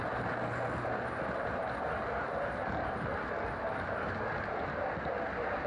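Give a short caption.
Model train running on its track, heard close up from a car in the train: a steady, loud rolling rattle of wheels on rail with the locomotive's motor running.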